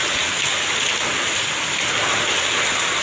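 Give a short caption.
Heavy rain pouring steadily onto a paved lane and foliage, a dense even hiss.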